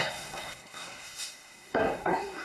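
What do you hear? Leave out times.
Wooden stool being shifted and an aluminium milk can being carried and set down on it: a series of knocks and metallic clanks.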